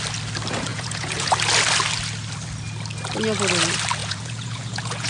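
Small boat's motor running steadily at low speed, an even low hum, with water trickling and splashing around the boat.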